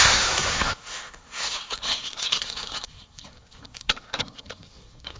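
Dry brewing grain poured from a plastic bag into a plastic bucket, a steady rushing hiss that stops about a second in. Then a bag crinkles softly, with a few light clicks and knocks.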